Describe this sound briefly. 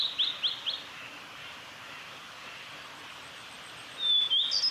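Male blue-and-white flycatcher singing: two phrases of clear, high whistled notes run into quick descending notes.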